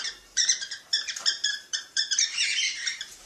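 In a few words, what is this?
cockatiel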